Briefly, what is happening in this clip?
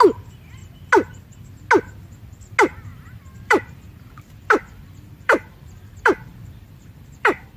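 Recorded bird call played through a horn loudspeaker from a bird-trapping amplifier.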